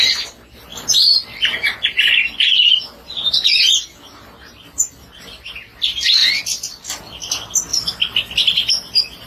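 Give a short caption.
A flock of European goldfinches twittering and chirping, many quick high notes overlapping in bursts with short lulls between.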